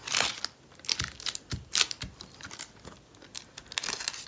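Packing tape dipped in acrylic paint being pressed onto a paper page and pulled off again, giving a string of short, irregular sticky crackles.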